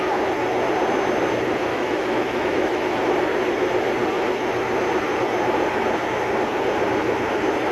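Ship's engine-room machinery running: a steady, loud mechanical drone that does not change.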